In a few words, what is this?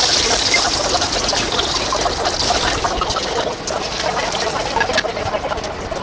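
running water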